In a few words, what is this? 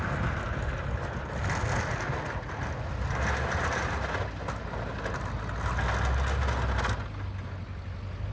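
snowplow truck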